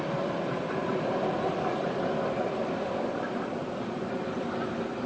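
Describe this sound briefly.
Distant electric passenger train of double-deck coaches with an ÖBB class 1144 locomotive running past.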